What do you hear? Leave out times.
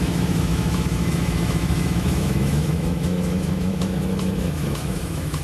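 Steady engine drone aboard an electrofishing boat.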